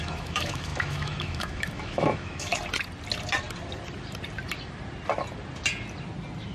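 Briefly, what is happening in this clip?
Hands swishing and splashing water in a stainless steel bowl while washing green onions and red chilies.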